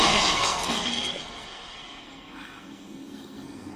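Stone rubble crashing down and settling, dying away after about a second and a half into a quiet, steady ambient noise.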